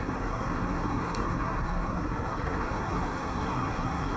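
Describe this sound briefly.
Steady road and engine noise of a car driving, heard from inside the cabin.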